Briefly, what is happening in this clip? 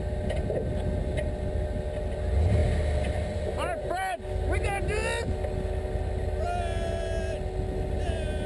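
Off-road race vehicle's engine idling steadily while the vehicle stands still, with voices calling out nearby.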